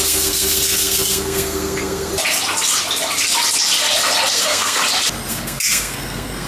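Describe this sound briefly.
Water running in a tiled bathroom shower.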